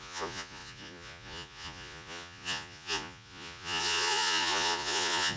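Rubbing and scraping of a manual choke cable being fed through the cable clamp on a carburetor bracket, with scattered small clicks and a louder stretch of scraping about three and a half seconds in that lasts over a second.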